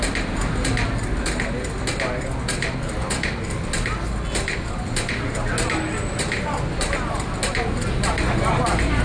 Guangzhou St., Taipei City - Vendors car
Taipei City, Taiwan